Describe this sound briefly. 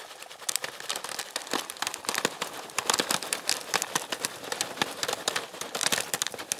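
Jiffy Pop popcorn popping in its foil pan over a small camp stove flame.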